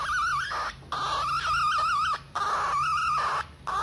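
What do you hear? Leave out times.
Lutino cockatiel chirping in a run of warbling calls, about five in a row with short pauses between them, the pitch wavering up and down within each call.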